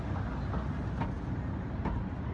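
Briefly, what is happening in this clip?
City street traffic.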